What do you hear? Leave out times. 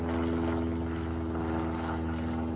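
Single-engine Cessna light plane climbing out after takeoff, its engine and propeller drone growing steadily louder as it comes overhead, the pitch sliding slowly.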